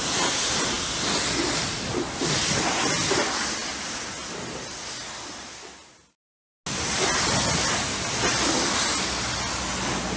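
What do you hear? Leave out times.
High-pressure water spray hissing from a pressure-washer wand as it washes a car.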